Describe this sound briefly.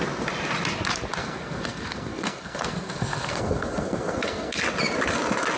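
Skateboard wheels rolling over smooth pavement, with many sharp clacks of the board's tail popping and the wheels landing.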